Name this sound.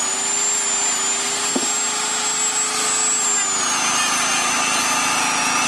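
rotary tool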